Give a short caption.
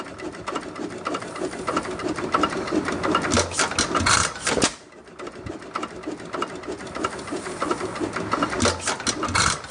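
1917 Waterloo Big Chief 4.5 HP single-cylinder hit-and-miss engine running on petrol, with its low-tension magneto ignition.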